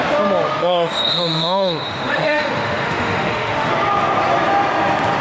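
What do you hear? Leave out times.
Youth basketball game sounds in a gym: a basketball bouncing and shoes squeaking briefly on the court, over steady crowd chatter that echoes in the hall.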